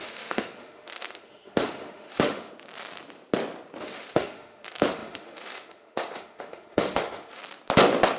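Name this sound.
helicopter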